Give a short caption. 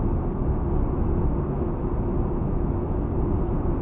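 Steady low rumble of a car's tyres and engine heard from inside the cabin while driving along at an even speed, picked up by a dashcam microphone.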